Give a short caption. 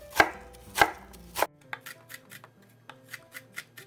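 Chef's knife chopping on a bamboo cutting board.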